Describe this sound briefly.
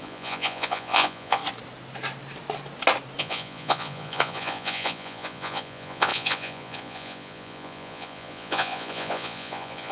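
Irregular clicks, taps and knocks of hard plastic as a Swivel Sweeper's clear plastic base and motor housing are handled and worked apart by hand.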